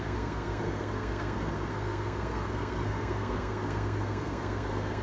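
Steady low hum and hiss of room noise, even throughout.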